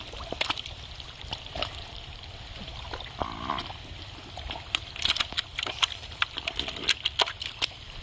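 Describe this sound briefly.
Wet mud and muddy water squelching, sloshing and splatting as hands dig through thick pond mud and fish flap in a basin of muddy water.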